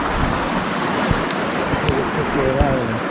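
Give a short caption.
Fast river water running high over rocks, a steady rushing wash.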